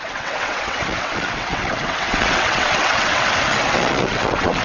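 Seawater rushing and foaming through a narrow gap between rocks, growing louder over the first two seconds and then holding steady.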